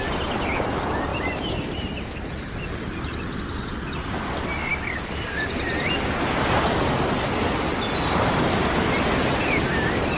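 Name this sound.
nature ambience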